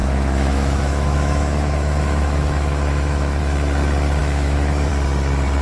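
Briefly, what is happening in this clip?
Mahindra 585 tractor's diesel engine working under load, hauling a fully loaded brick trolley up a slope. It runs steadily.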